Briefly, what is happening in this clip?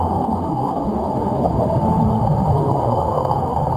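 Muffled underwater bubbling and rushing of air streaming from Sea Trek diving helmets, heard underwater through the camera.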